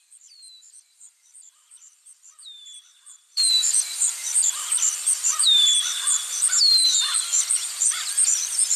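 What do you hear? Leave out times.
Bird and insect ambience: short falling bird chirps over a steady, pulsing insect trill.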